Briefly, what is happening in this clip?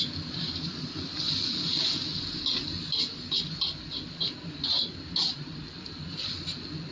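A frog-meat and chive stir-fry sizzling steadily in a pan.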